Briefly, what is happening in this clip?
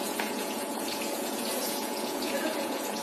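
Mutton-and-rice-flour patties deep-frying in hot oil: a steady sizzle of bubbling oil, with a faint steady hum underneath.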